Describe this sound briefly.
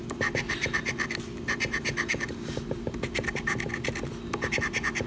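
A large coin scraping the latex coating off a paper scratch-off lottery ticket in quick back-and-forth strokes, in several short runs with brief pauses between them.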